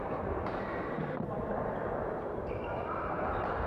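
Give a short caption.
Badminton play in a reverberant hall: irregular racket strikes on shuttlecocks, short squeaks of court shoes on the wooden floor, and players' voices.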